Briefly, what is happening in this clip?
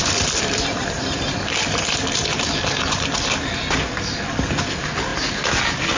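Plastic instant-ramen seasoning sachets crinkling as they are shaken and squeezed out over a pot.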